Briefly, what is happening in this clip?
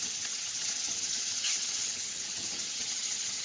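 Juicy tomato pieces, carrots and beets sizzling steadily on a grill at its highest heat, the tomato juice hissing on the hot surface.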